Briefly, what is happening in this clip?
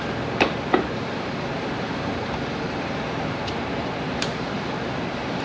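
A small hand tool working at the cast aluminium case of an MT82 manual transmission.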